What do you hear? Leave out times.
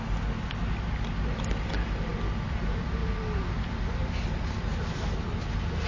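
Steady low outdoor rumble, with a few faint clicks and taps scattered through it.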